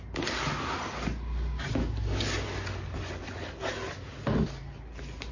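Cardboard box being opened by hand: the flaps rustle and scrape, with a sharp knock about one and a half seconds in and a louder knock later on.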